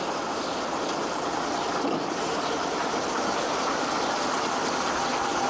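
Fire truck driving up and turning close by on a wet road: its engine running under a steady hiss of tyres on wet asphalt, with a brief knock about two seconds in.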